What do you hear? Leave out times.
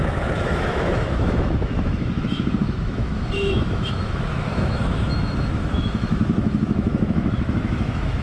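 Steady motorcycle riding noise in dense city traffic: the bike's running engine and rushing noise heard from the moving motorcycle, with surrounding motorbikes and autorickshaws and a few short high beeps from other vehicles.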